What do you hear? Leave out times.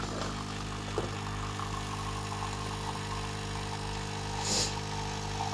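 L'OR Barista coffee machine's pump running steadily while it brews a capsule into a mug, a hum with a fixed tone.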